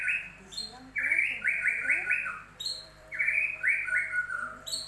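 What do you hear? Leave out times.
A songbird singing. It starts with a few short falling whistles.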